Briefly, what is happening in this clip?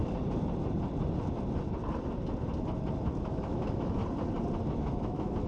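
Steady rumble and rattle of a solar race car rolling at speed, heard from on board: tyre and road noise through the light body shell.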